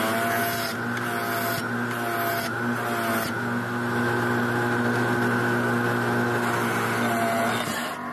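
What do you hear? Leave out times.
Bench grinder running steadily with a small metal engine part pressed against its spinning wheel, a continuous grinding hiss over the motor's hum as paint and grime are stripped off the part.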